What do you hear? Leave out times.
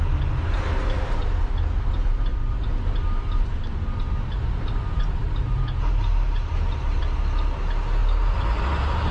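School bus MaxxForce DT diesel inline-six heard from the driver's seat: idling.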